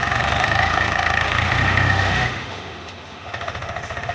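Heavy diesel engine running steadily with a high whine over its low note. It drops off sharply about halfway through and picks up again about a second later.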